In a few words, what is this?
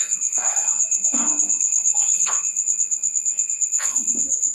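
cricket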